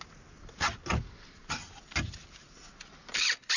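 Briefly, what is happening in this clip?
Irregular metallic clinks and knocks of hand tools and metal parts being handled at an engine's timing-belt tensioner pulley.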